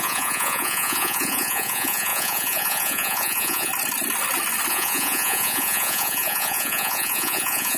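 Small electric gear motor of a scale-model tractor running steadily, its pinion driving a plastic axle gear with a continuous whir and gear rattle.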